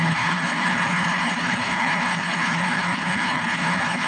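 P-SB7 ghost box sweeping the FM band in reverse, giving out a steady hiss of radio static through its speaker.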